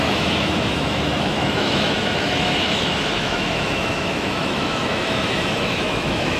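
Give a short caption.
Jet engines of an Airbus A320 (IAE V2527-A5 turbofans) running with a steady, loud rushing noise and a high whine.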